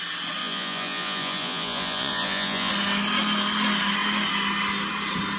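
Small electric motor and gearing of a homemade RC model tractor and baler running with a steady hum, a little louder about three seconds in.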